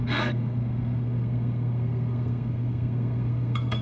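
Wire balloon whisk beating cake batter, starting near the end with quick clinks against the mixing bowl, which rings after each strike, about four a second. A steady low hum runs underneath.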